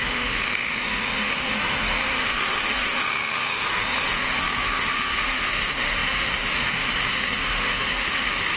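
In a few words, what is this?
motorcycle engine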